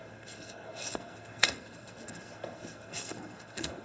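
Baseball cards being flipped through by hand, card stock sliding and snapping against card in a handful of short swishes and flicks, the sharpest about one and a half seconds in.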